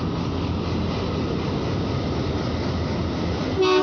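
Diesel locomotive of a passenger train pulling in alongside the platform, running steadily, with one short horn toot near the end.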